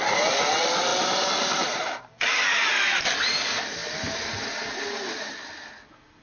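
Homemade tennis-ball launching machine running its motors: a loud whirring that runs for about two seconds, stops briefly, then runs again for about three and a half seconds, with a sharp click in the middle of the second run, before dying away.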